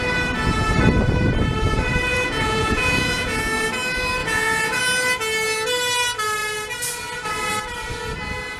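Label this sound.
fire engine siren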